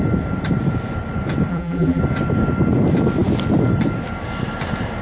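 Wind rumbling on the microphone while footsteps crunch on rail-yard ballast, about one step a second, over a faint steady high whine.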